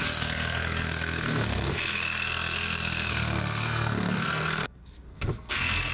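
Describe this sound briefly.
DeWalt cordless jigsaw cutting a zigzag through a wooden sheet board, its motor whine dipping in pitch several times as the blade takes the load on the turns.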